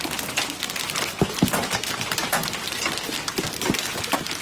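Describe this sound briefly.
Hail falling: a steady patter made up of many irregular sharp impacts as hailstones strike the ground, patio and pool water.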